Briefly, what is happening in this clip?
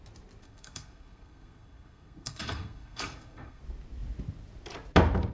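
Typing on a laptop keyboard: scattered key clicks with pauses between them.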